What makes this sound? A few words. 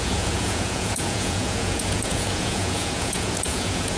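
computer mouse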